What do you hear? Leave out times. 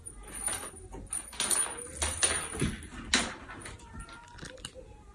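Paper rustling and scratchy scuffing as a kitten plays on loose sheets of paper on wooden floorboards.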